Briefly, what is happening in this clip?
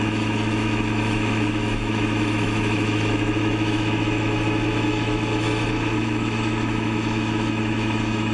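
Motorcycle engine running under way.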